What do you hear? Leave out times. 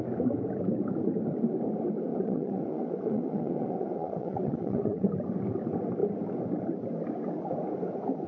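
A steady, muffled low rumbling noise with no clear tone or beat.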